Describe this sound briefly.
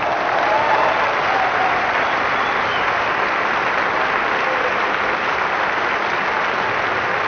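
Audience applause in a concert hall, breaking out straight after the orchestra's final chord and going on steadily as a dense, even clapping.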